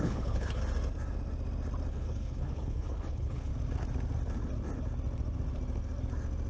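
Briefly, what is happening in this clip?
Adventure motorcycle's engine running steadily at a low, even speed while riding an off-road track, with a constant rumble and a rushing noise over it.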